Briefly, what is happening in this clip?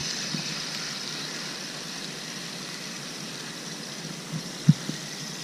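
Spinning reel being wound in on a fishing rod.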